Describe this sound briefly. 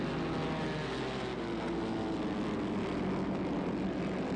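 A pack of vintage 1970s flat-track racing motorcycles running hard, several engines at once, their notes rising and falling in pitch as they accelerate and pass.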